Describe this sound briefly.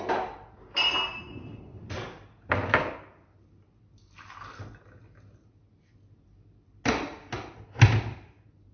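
Dishes and glassware clinking and clattering as they are handled.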